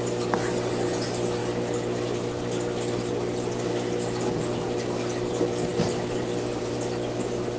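Water sloshing and dripping faintly in a plastic bin as a female blue tilapia is dunked in and out by hand to flush the eggs from her mouth, with a few small splashes. A steady low electrical hum runs underneath.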